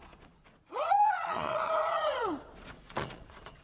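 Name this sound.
man's scream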